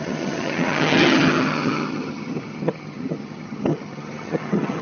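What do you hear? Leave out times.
A vehicle passing by.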